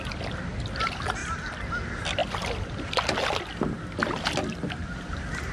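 Hooked redfish splashing and thrashing at the water's surface beside a boat as it is led in on the line: a run of irregular splashes over a steady low rumble.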